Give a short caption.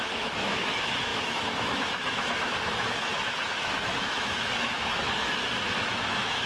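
Passenger coaches behind a ČD class 371 electric locomotive rolling past at speed, wheels running over the rails.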